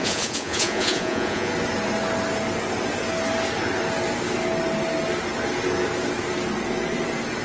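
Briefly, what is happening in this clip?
Upright vacuum cleaner running steadily on carpet, a constant whine over its motor noise. Now and then there are sharp clicks and crackles as bits of debris are sucked up.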